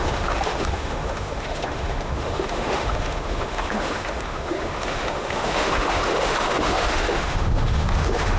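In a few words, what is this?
ocean waves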